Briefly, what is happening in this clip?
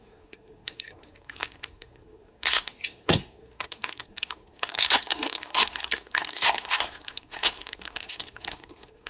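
Cellophane shrink wrap and foil trading-card packs crinkling and tearing in irregular bursts as they are pulled off and torn open, with a couple of soft knocks. A faint steady hum sits underneath.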